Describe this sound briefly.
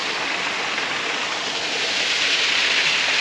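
Steady rushing of water from a rock waterfall pouring into a pool, swelling a little louder in the later part.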